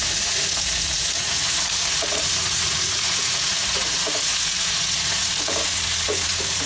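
Oil sizzling steadily in a non-stick frying pan as leaf-wrapped fish parcels shallow-fry, with a spatula scraping the pan a few times as the parcels are turned.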